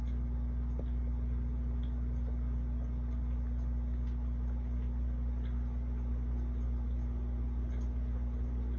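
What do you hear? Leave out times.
1981 CEC ToastMaster spinner ceiling fan running at medium speed: a steady low motor hum with faint, irregular ticks. Its bearings make a slight grinding noise, which the owner thinks means they need oiling.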